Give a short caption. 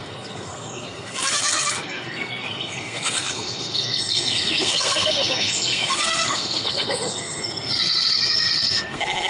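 Goats bleating over and over.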